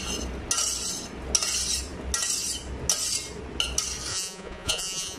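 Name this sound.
spoon stirring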